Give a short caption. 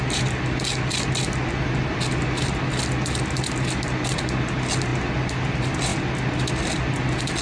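Hand carving tool cutting and scraping small shavings from a wooden walking stick: many short, irregular scraping clicks, over a steady low hum.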